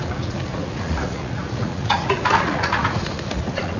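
Rustling and soft handling knocks as a group of children lift their violins and bows into playing position, with a louder burst of rustle about two seconds in.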